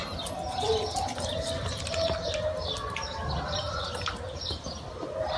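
Birds chirping over and over in short high notes, with several short, steady, lower calls among them.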